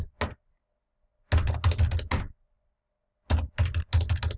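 Computer keyboard typing: three quick runs of keystrokes, each about a second long, separated by short silent pauses.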